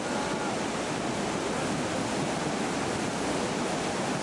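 River in flood, its swollen muddy water rushing past in a loud, steady roar of noise.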